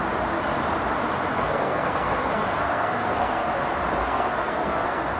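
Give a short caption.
Jet airliner engine noise.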